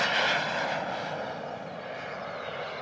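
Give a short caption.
Turbine engine of a radio-controlled model de Havilland Vampire jet in flight, its whine and rush rising and falling as it makes passes.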